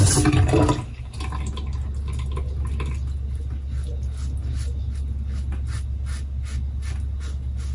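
A tap runs for about a second. Then a Rockwell 6C double-edge safety razor scrapes through lathered stubble in short strokes, a few a second, over a low steady hum.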